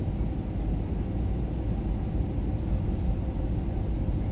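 Steady low rumble of engine and airflow noise inside the cabin of an Airbus A320neo descending to land, with a faint steady hum.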